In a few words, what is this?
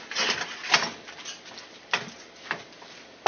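spatula and pan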